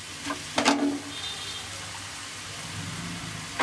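Raw chicken pieces sizzling in a hot pan of fried onion, tomato and mint masala, a steady hiss, with a few short knocks about a second in and again near the end.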